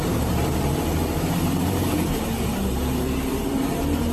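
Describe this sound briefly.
Cummins ISL diesel engine of a New Flyer D40LF transit bus, heard from inside the passenger cabin, running under load as the bus pulls away and accelerates.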